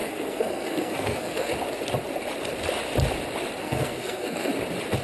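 Creek water rushing and churning through a riffle around a kayak, with a few short splashes and knocks against the boat, the strongest a little past three seconds in.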